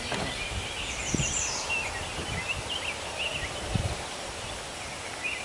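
Outdoor ambience of wild birds chirping and warbling, with a brief high trill early on, over a steady low rumble, with a couple of low bumps, about one and a half and four seconds in.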